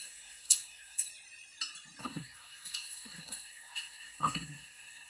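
Irregular light metal clinks and taps, about ten, from a blacksmith's hand hammer and tongs on a steel bush fitted over a threaded trolley tow rod at the anvil. Some come with a dull thud; the sharpest clink comes a little under a second in.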